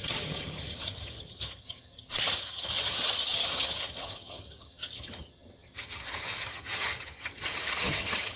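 Steady high-pitched drone of insects in the trees, fading in about half a second in and then holding. A sharp knock comes about two seconds in, and a few lighter clicks and knocks follow.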